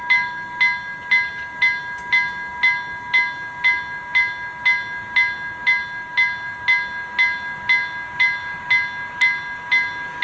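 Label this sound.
level crossing bell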